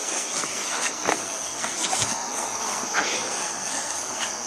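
Insects droning steadily as a high, even hum, with a few short knocks and rustles, the loudest about three seconds in, as the landing net holding a fish is handled on the boat's floor.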